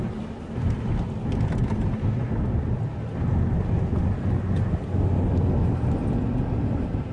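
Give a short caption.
Car driving along a winding road: a steady low rumble of road, engine and wind noise that rises and falls slightly.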